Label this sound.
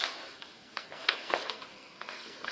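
paper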